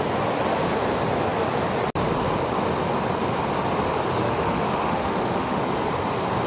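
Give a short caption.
River in flood, its white water rushing over rapids and through stone bridge arches.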